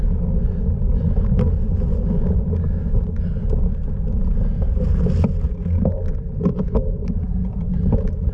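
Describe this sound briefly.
Steady wind rumble on the microphone of a camera riding on a cyclocross bike during a race over rough off-road ground, with frequent small knocks and rattles from the bike.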